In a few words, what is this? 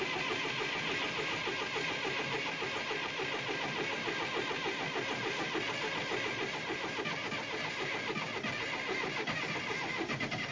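engine starter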